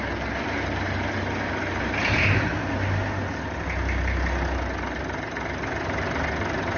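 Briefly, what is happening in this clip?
An engine running steadily, with a low hum that swells and eases a few times.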